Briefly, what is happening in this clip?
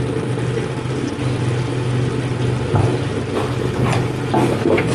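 Spiced gravy sizzling in a frying pan around stuffed bitter gourds, as the masala cooks down, over a steady low hum.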